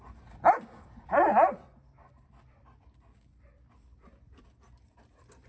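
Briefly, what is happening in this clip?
A dog vocalizing.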